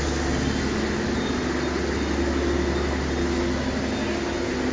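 Steady outdoor background noise: an even hiss over a constant low hum with faint held tones, and no distinct events.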